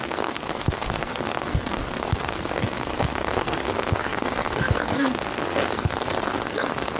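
A steady noisy hiss with short dull thuds scattered irregularly through it, and faint distant shouts.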